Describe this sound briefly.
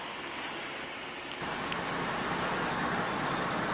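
The MV Quinsam car ferry's engines running, heard from on board as a loud, steady drone with a low hum.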